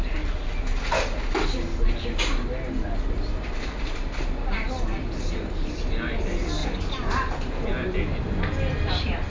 中山區永安里, Taipei city - soundwalk
Walking on the road, Then enter the restaurant, Traffic Sound, Binaural recordings, Zoom H4n+ Soundman OKM II
Taipei City, Taiwan, 16 February 2014